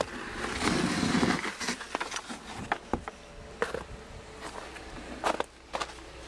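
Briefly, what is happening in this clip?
A hand working the metal latch and slide bolt of a wooden gate: a string of sharp clicks and metal rattles.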